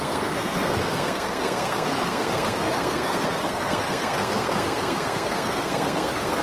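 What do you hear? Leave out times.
Muddy water rushing through the breach in a beaver dam as the pond behind it drains, a steady turbulent rush with no let-up.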